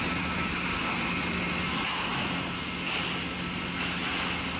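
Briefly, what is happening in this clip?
Flight-type (rack conveyor) commercial dishwasher running: a steady low hum with a thin high whine over it. Several short clatters of plastic trays and dishes come through it.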